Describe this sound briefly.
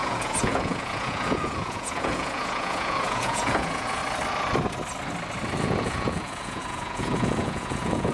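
Cat 936F wheel loader running, its engine steady under a whine that keeps wavering up and down in pitch. Scattered clicks and knocks come through.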